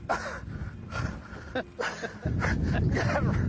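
Brief excited exclamations from anglers fighting a hooked fish, over a low rumble that grows suddenly louder about two-thirds of the way in.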